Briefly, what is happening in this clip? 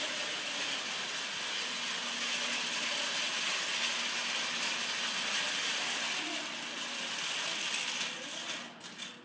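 FRC competition robot's electric motors and gearboxes whirring as it drives across carpet.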